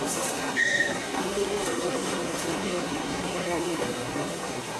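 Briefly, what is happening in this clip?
Hakone Tozan Railway 2000-series two-car electric train running past, its wheels squealing in short high chirps on the tight curves.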